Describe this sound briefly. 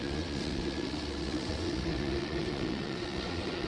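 Seibu 2000 series electric train, an armature-chopper-controlled set, running: a motor whine rises steadily in pitch as it picks up speed, over a steady rumble of wheels on track.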